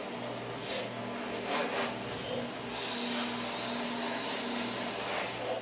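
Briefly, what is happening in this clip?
Channel catfish fillets sizzling and crackling steadily in butter in a frying pan, over a low hum from a microwave oven running.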